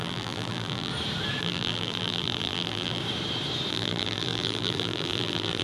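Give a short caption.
Steady outdoor background noise: a continuous high-pitched buzz over a low rumble, unchanging throughout.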